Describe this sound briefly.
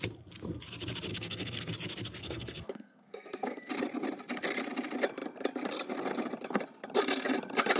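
Abrasive pad scrubbing rust off a metal wire fan guard, rough scraping in repeated back-and-forth strokes.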